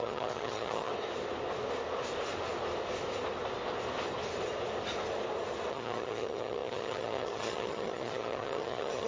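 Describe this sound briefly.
Alishan Forest Railway narrow-gauge train running steadily, likely through a tunnel: a constant rolling rumble with light, irregular clicks of the wheels over the rail joints.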